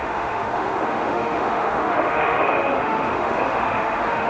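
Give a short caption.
Challenger business jet's twin turbofan engines on final approach, gear down.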